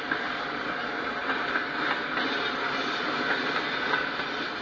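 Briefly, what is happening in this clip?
Freight cars (covered hoppers and tank cars) rolling past, a steady rumble of steel wheels on the rails with irregular sharp clicks and clanks.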